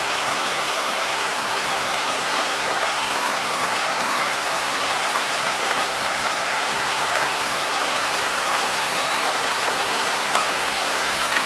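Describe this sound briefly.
Small rain-swollen woodland creek rushing over rock-ledge cascades: a steady, even rush of falling and running water.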